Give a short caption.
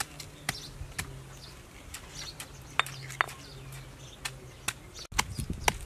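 Repeated sharp knocks of a cleaver chopping on a wooden cutting board and a pestle pounding a herb paste in a stone mortar, some in quick regular runs.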